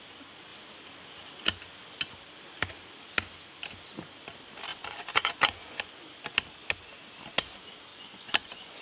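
A shovel blade jabbing down into rocky dirt, trimming a trench: an irregular run of sharp scraping knocks, one or two a second, with a quick flurry about halfway through. A steady high insect buzz runs underneath.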